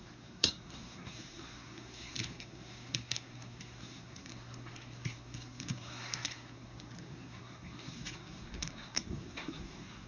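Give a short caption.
Plastic LEGO bricks clicking and clacking at irregular intervals as they are picked up off a table and pressed together, over a steady low hum.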